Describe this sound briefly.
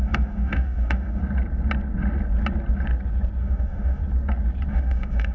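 Bicycle ride picked up on a handlebar-mounted camera: a steady low rumble of wind buffeting the microphone and tyre noise on tarmac, with frequent small clicks and rattles as the bike goes over bumps.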